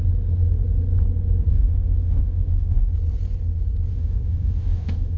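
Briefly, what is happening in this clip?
Steady low engine and road rumble heard from inside a car's cabin as it drives along a dirt road, with a faint steady hum and a couple of sharp knocks.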